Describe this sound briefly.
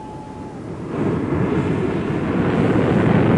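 Whittle turbojet on a test bed as its reheat (afterburner) lights, with extra fuel burning in the jet pipe.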